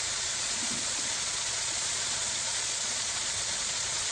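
Chopped chicken frying in oil in a pan: a steady sizzle.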